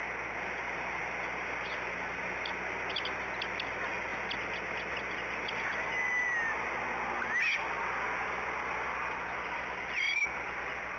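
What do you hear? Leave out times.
Bald eagles at the nest giving short, high chirping calls, about six brief calls scattered through, over a steady outdoor hiss.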